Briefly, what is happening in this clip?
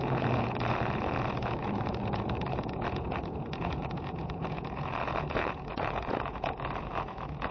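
Wind on the microphone and road noise from a road bike riding along.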